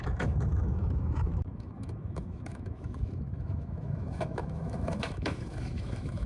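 Skateboard wheels rumbling over rough concrete, broken by a string of sharp clacks as the board is popped, slapped down and knocked against a concrete ledge during trick attempts.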